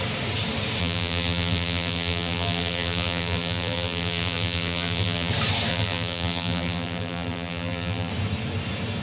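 Small saucepan boiling on a lit gas burner: a steady bubbling hiss, which softens a little about six and a half seconds in.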